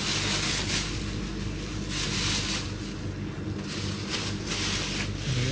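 Thin plastic shopping bag rustling and crinkling in three bursts as it is opened and handled, over a steady low hum.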